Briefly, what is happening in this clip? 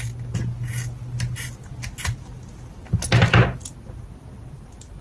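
Small scissors snipping and picking at a leather handbag strap, with scattered light clicks of its metal fittings.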